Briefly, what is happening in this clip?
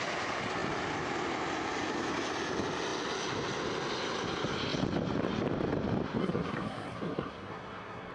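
Boeing 777 jet airliner on final approach, flying low overhead.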